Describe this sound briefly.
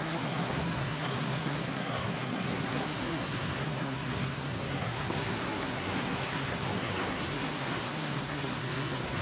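Heavy monsoon rain falling steadily on a flooded street and trees, an even, unbroken hiss with a low hum underneath.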